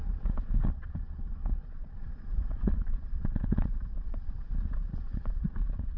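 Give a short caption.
Wind buffeting the microphone of a mountain-bike-mounted camera over the low rumble of the tyres rolling down a dirt trail, with frequent knocks and rattles from the bike over bumps.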